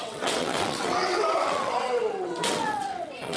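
Thuds from the wrestling ring, one about half a second in and another near the end. Audience voices call out in the hall, including a long drawn-out shout that falls in pitch.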